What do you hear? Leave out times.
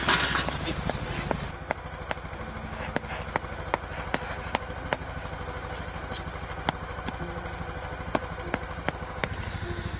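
A small motor running steadily: a low hum with a rapid even pulse.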